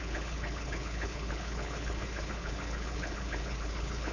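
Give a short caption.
Lada Xray's 1.6-litre VAZ-21129 sixteen-valve four-cylinder engine idling with a steady, even knock, heard close up under the open bonnet; the owner does not know its cause or how dangerous it is.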